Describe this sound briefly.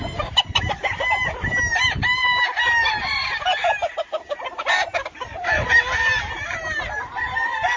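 Many gamefowl roosters crowing over and over from nearby pens, their calls overlapping one another, with clucking in between.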